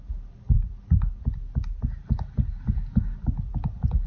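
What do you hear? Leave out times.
Spatula stirring hot-process soap batter in a plastic bowl: wet, squelching stirring.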